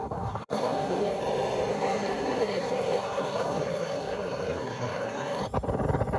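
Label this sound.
butane torch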